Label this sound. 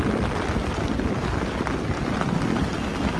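rain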